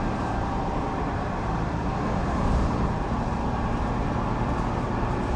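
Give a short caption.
A bus's Cummins ISLe 8.9-litre inline-six diesel running under way with a ZF 6HP604C six-speed automatic gearbox, heard from inside the passenger cabin. It is a steady low engine drone with a thin whine above it.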